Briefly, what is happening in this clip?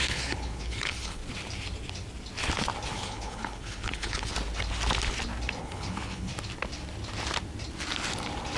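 Stiff old paper pages of a 1709 book crackling and rustling as white-gloved hands hold, flex and turn them, with irregular sharp crackles all through.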